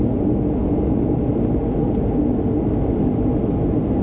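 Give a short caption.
Cabin noise of a de Havilland Canada Dash 8-100's turboprop engines and propellers, a loud steady low drone on short final.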